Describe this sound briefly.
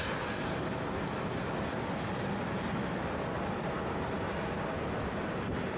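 Jet airliner engines during a landing at the runway: a steady rushing noise.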